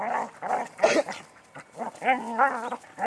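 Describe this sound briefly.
Border collie making a series of short, pitched whines and yips as she works the rock with her nose.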